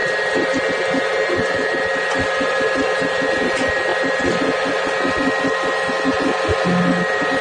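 Sawdust grinding machine running steadily: a constant motor whine with several steady tones over a dense, fast rattling churn.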